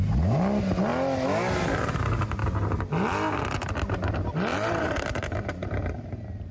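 A car engine revving hard from idle, about four blips, each rising in pitch and falling back. It settles down near the end.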